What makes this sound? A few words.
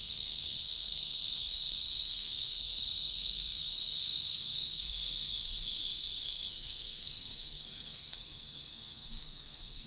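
insects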